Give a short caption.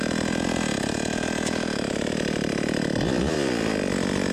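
Husqvarna 266 XP two-stroke chainsaw cutting a log at full throttle.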